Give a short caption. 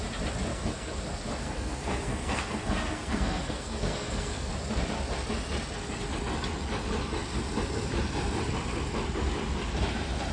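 Stone-crushing sand-making plant running, with a double roller crusher and gravel-loaded conveyor belts at work. It makes a steady mechanical rumble full of small knocks of rock.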